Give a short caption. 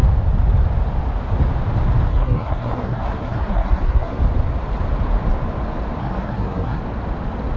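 Steady city road traffic: cars and buses running past in a low rumble.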